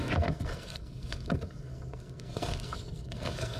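Hands rummaging through small objects in a cardboard box, lifting out a fabric pouch: rustling and handling noise, with a few sharp knocks as things tap together, the loudest about one and a half seconds in.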